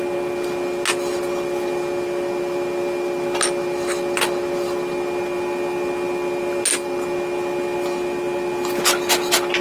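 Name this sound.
tapping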